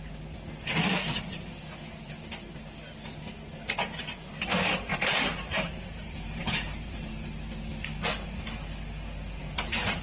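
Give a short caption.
Hitachi EX120 hydraulic excavator working in brush: its diesel engine runs steadily, under a string of about eight sharp knocks and cracks.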